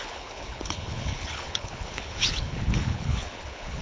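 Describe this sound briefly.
Shallow river running over rocks, a steady rushing.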